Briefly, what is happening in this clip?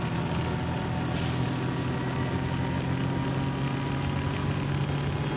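The engine of an MCW Metrobus double-decker bus running at steady, even revs, a continuous drone with only a slight drift in pitch.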